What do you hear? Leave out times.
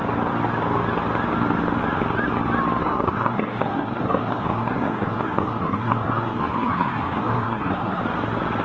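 Emergency vehicle sirens wailing, slowly rising and falling in pitch.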